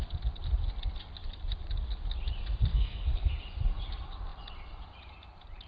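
Red fox kits jostling to nurse under the vixen: faint high squeaks among small scuffling clicks, over low thumps and rumble on the microphone that ease off about halfway through.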